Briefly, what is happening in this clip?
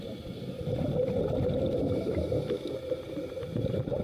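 Scuba diver breathing through a regulator underwater, heard through the camera housing.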